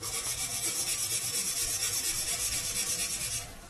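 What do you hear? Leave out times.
A faint, rasping hiss with a quick flutter, mostly high in pitch.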